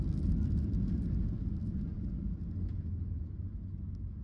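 Cabin noise of a Ryanair Boeing 737 rolling out on the runway just after landing: a steady low rumble of engines and wheels that fades gradually over the last couple of seconds as the jet slows, with a few faint rattles.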